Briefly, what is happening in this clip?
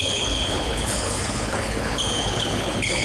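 Badminton doubles play on an indoor court.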